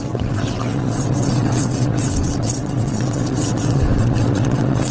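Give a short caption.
Spoon scraping and stirring thick cake batter in a stainless steel mixing bowl, with many small clicks against the metal. Milk and melted butter are being worked into the flour and sugar, thinning it toward a crepe-like batter. A steady low hum runs underneath.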